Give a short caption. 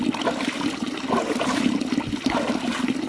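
Water rushing and splashing steadily.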